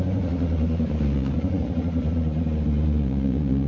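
Kawasaki Ninja ZX-4RR's 399 cc inline-four engine running through an SC Project exhaust, holding a fairly steady engine speed.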